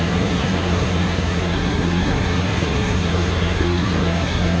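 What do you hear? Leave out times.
Cessna 150's Continental O-200 four-cylinder engine and propeller running steadily in flight, heard inside the cabin as a constant low hum.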